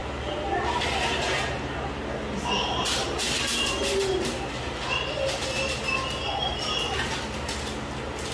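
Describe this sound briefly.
A spoon clicking and scraping against a glass mixing bowl as cookie dough is scooped.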